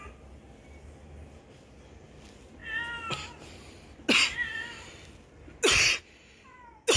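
Cats meowing: a meow at the start and another about two and a half seconds in, then three loud, harsh bursts at about four, five and a half and six and a half seconds in.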